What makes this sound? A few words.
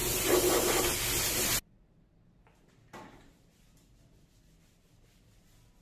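hiss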